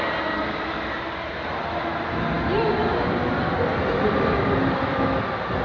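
Large swinging pendulum ride in motion, a steady mechanical rumble mixed with the voices of the people around it.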